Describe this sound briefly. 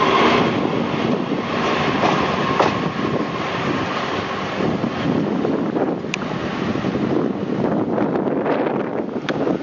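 SNCF AGC bi-mode railcar (B 81500 series) passing close by, its wheels knocking rapidly over rail joints.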